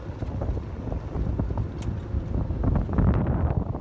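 Wind buffeting the microphone while riding in the open bed of a moving pickup truck on a rough dirt road, with bumps and rattles mixed in; it gets louder about three seconds in.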